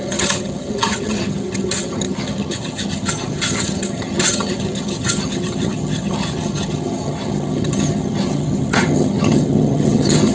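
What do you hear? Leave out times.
A kitchen knife cutting through dried salted fish on a wooden cutting board.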